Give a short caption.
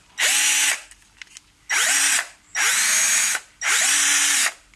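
Metabo PowerMaxx BS Basic cordless drill-driver run in short trigger bursts.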